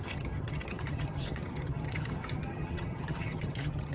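Small crackles and clicks of a container of putty being opened and handled. A low steady hum comes in about three seconds in.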